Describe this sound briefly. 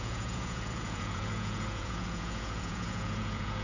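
Zetor 7245 tractor's four-cylinder diesel running steadily while the wheat trailer is tipped to unload.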